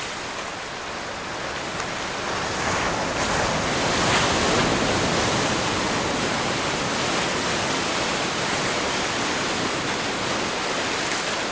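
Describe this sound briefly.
Small birds chirping and twittering in quick, high calls.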